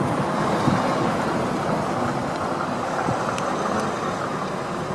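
Steady rushing outdoor background noise that eases off slightly toward the end, with no bell strikes.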